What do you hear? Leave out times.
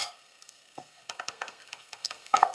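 A spoon clinking and scraping against a tin can and a glass mixing bowl as condensed tomato soup is emptied out and stirred into a soup-mix broth.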